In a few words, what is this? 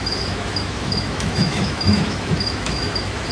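cricket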